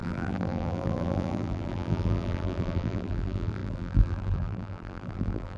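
A vehicle engine running with a steady low rumble, with wind on the microphone; a single thump about four seconds in.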